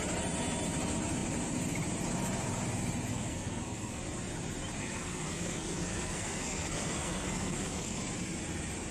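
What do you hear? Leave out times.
Street traffic noise with vehicle horns.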